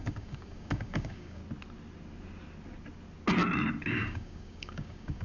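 A few scattered computer keyboard keystrokes, and about three and a half seconds in a person clearing their throat in two short, loud pushes.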